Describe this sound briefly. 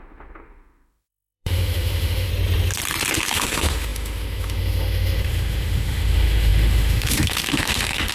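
A car tyre rolling slowly over a row of aluminium drink cans, crunching and crackling them. After a cut, the low rumble of the car returns as the tyre squashes slime-filled squishy toy balls, with two loud bursts of crackle as they give way.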